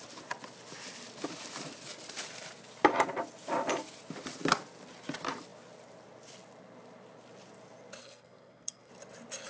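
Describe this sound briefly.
Small glass shakers with perforated metal lids and stainless steel grinders handled and set down on a wooden table.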